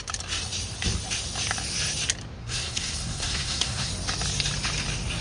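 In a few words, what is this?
spray can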